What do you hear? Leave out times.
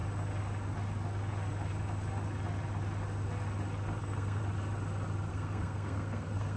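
Flexo label printing machine running steadily: a constant low motor hum with a faint high-pitched whine over an even mechanical whir.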